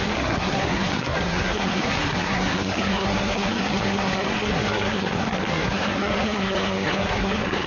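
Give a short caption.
DJI Phantom 2 quadcopter's motors and propellers humming steadily, heard up close from the camera slung beneath it, with wind noise on the microphone.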